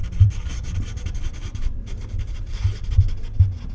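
Pencil scratching across paper in quick, rapid strokes, writing out a line of cursive script, with a short break about halfway through.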